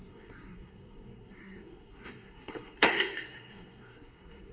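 Cricket bat striking a ball once: a single sharp crack about three seconds in, with a few lighter knocks just before it.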